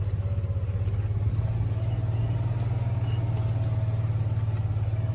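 Vehicle engine running steadily at low revs with an even low hum as the vehicle creeps along, heard from inside the cab.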